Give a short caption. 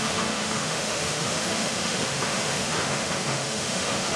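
Oxy-acetylene cutting torch with a 1½-inch-rated tip cutting through one-inch steel plate: a loud hiss of the cutting oxygen jet with an irregular sputtering, the sign of the right travel speed for a clean cut with very little slag.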